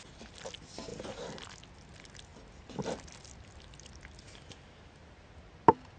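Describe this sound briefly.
Wooden spoon stirring creamy carbonara pasta in a cast-iron skillet: soft wet squishing and scraping.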